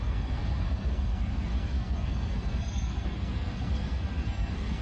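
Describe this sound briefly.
Freight cars of a passing manifest train rolling over the rails: a loud, steady rumble of wheels on track.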